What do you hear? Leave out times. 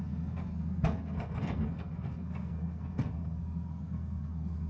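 Tata Hitachi 220 excavator's diesel engine running steadily with a deep hum while the bucket digs rocky soil. A few sharp knocks of the bucket against rock come through.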